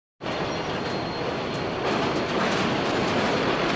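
Freight train running past, a steady rolling noise of wheels on rails. The sound cuts out completely for a moment right at the start.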